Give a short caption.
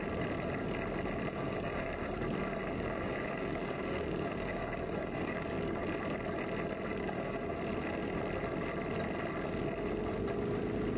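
Twin small engines of a Lazair III ultralight running steadily at low power while it taxis, heard close up on the airframe.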